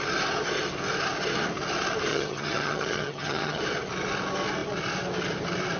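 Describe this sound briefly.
Jets of milk squirting into a steel pail as a water buffalo is hand-milked: a steady rasping hiss that pulses with each pull on the teats.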